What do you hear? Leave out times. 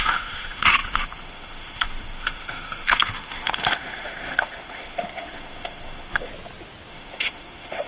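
Action camera in its waterproof housing going into the river on a fishing rod.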